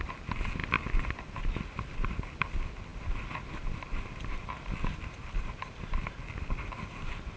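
Mountain bike rolling along a dirt singletrack: a steady low rumble of tyres and wind, with irregular clicks and rattles from the bike as it goes over bumps.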